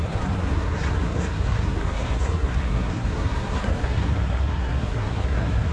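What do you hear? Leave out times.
Wooden longtail boat's engine running steadily at low speed, a deep, even drone with water washing along the hull.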